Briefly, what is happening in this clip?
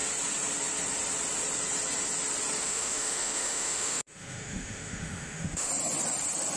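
Global Power GPMK4 commercial pressure washer running, with a steady loud hiss of the high-pressure water jet over the hum of its electric motor and plunger pump.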